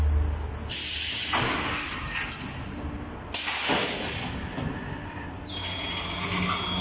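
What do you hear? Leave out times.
Lid wrapping machine running, with sudden hisses of compressed air from its pneumatic cylinders.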